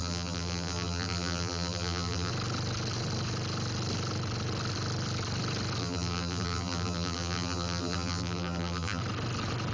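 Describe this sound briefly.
Drag-race motorcycle engine idling.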